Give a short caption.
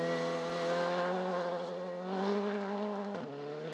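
Rally cars at speed on a gravel stage, one after another, engines revving hard with pitch rising and falling through gear changes and braking, and a hiss of tyres and thrown gravel at times.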